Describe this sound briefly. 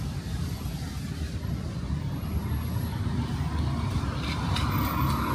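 Road traffic on a rain-wet city street: vehicle engines running with a steady low rumble.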